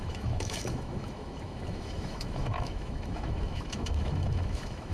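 Wind rumbling across the microphone on a small boat at sea, with water against the hull and a few sharp knocks, one about a second in and one near the middle.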